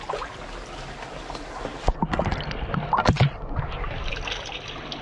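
Creek water running steadily, with a cluster of sharp splashes and knocks between about two and three and a half seconds in.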